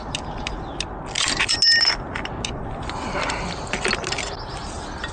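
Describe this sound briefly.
Steel camshaft bearing caps and bearing shells clinking against each other and the bench as the old shells are swapped for new ones.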